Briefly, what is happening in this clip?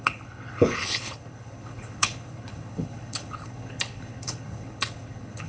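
Close-up mouth sounds of eating smoked pork loin.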